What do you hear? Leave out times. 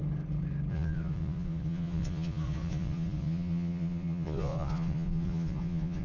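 Honda Z600's small air-cooled two-cylinder engine running steadily at low speed, an even low drone.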